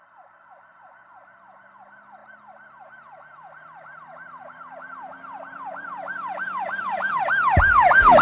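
A siren in a fast wailing (yelp) pattern, each wail quickly dropping in pitch, about three or four a second, growing steadily louder as it draws near. A few low thumps come in near the end as it peaks and breaks off.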